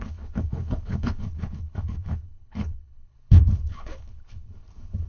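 Knife sawing and scraping through packing tape and cardboard in rapid strokes. It breaks off about two and a half seconds in; then comes a loud thump and the rustle of the cardboard box being handled and its flaps pulled open.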